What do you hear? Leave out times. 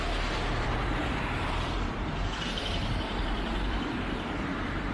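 A road vehicle passing.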